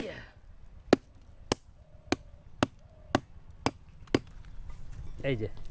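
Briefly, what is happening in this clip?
A blade chopping repeatedly into a sprouted palmyra palm seed to cut it open.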